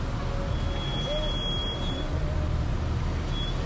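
Steady low rumble of a car's engine and tyres heard from inside the cabin while driving. A faint thin high tone sounds for about a second and a half, starting about a second in.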